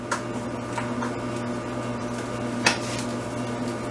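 Light taps and clicks of spice jars being handled, with one sharper click about three seconds in, over a steady low electrical hum.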